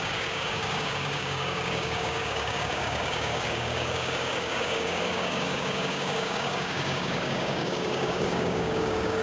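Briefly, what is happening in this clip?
Vintage tractor engines running at low speed as a line of tractors drives past one after another. The engine note is steady.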